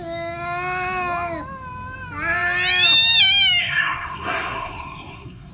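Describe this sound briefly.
Cat threat-yowling (caterwauling) in a face-off with another cat.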